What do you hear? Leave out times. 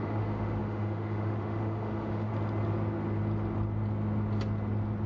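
Tractor engine running with a steady drone, heard from inside the cab.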